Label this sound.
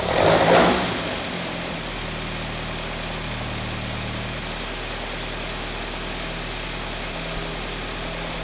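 car engine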